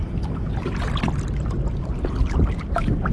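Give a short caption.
Wind rumbling on the microphone, with light trickles and small splashes of water at the boat's side where a mulloway is held in the water.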